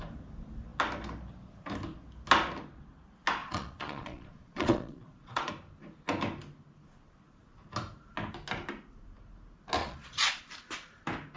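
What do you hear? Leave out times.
Irregular clicks and light knocks of hand work on a black waste-water tank, as tank level sensors are fitted and tightened into it.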